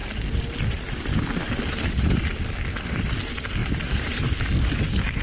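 Wind buffeting the microphone while a mountain bike rides fast over a dirt-and-gravel track, its tyres crunching and rattling on the loose surface with a few sharp clicks.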